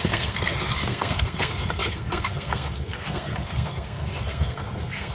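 Footsteps of several people walking on concrete paving stones, loudest at first and fading as they walk away.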